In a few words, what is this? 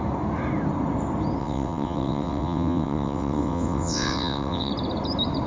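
songbird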